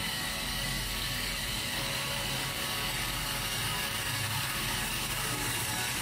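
Two Movis L 24 V electric linear actuators extending together, their motors and gearboxes giving a steady whir. It cuts off suddenly near the end as they stop.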